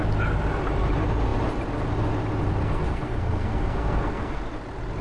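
Semi-truck's diesel engine running under way, with road noise, heard from inside the cab as a steady low rumble.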